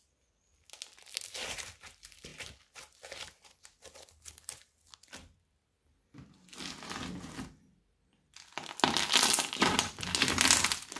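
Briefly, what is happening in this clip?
Crunchy bead-studded slime being squeezed and kneaded by hand, giving dense crackling and crunching.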